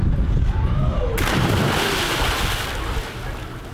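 A low rumble, then about a second and a half in a person plunges into a swimming pool with a loud splash. The spray hisses and dies away over about a second and a half.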